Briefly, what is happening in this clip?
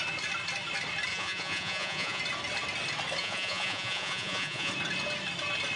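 Small motorcycle engines running amid a steady street-crowd din.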